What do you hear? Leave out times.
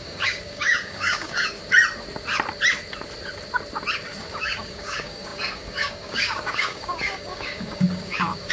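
Mixed flock of ducks, geese and chickens feeding at a bowl of rice.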